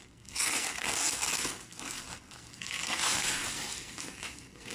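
Clear plastic stretch wrap being pulled and torn off a cardboard box, rustling loudly in irregular bursts. About three seconds in it becomes a longer, continuous rustle.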